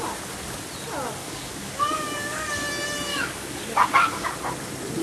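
Children's voices calling out: a short falling cry, then one long held high call lasting over a second that drops off at its end, and a brief loud burst of sound about four seconds in.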